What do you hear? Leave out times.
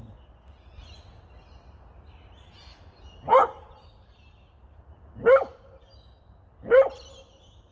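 Kelpie barking: eight sharp single barks, the first four in two quick pairs.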